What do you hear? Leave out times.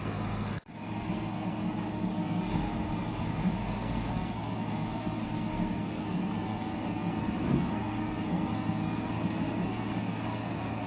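Engine running steadily at idle.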